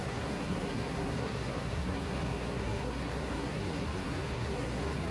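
Steady, loud running noise of diesel machinery filling a ship's engine room, an even roar with no distinct knocks or tones.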